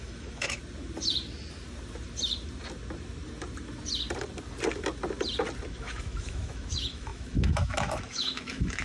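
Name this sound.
bird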